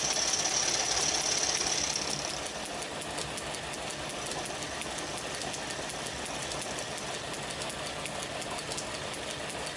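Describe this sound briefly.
Metal lathe running with a 5 mm end mill in the chuck, milling a piece of brass held in the tool post.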